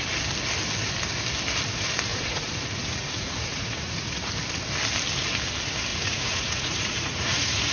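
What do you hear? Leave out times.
Chicken and rice sizzling in oil in a steel pan over a wood-burning stove.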